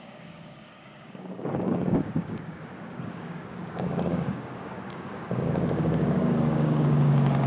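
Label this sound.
Jake brake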